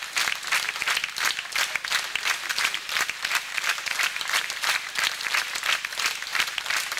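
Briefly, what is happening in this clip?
Theatre audience applauding steadily, a dense and even clapping from many hands, at the close of an opera performance.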